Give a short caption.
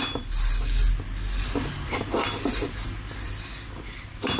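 Decompressor valve being lapped into its seat in a Malossi cylinder head with grinding paste, turned back and forth by a screwdriver.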